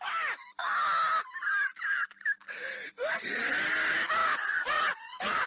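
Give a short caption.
A voice making loud, harsh, strained cries, broken by short gaps.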